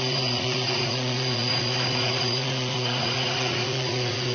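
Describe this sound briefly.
Bissell Helix Turbo vacuum cleaner running steadily with a high whine, its crevice tool sucking up fluff, confetti and gritty dirt from a cardboard box. A few brief crunchy crackles come through as debris is pulled in.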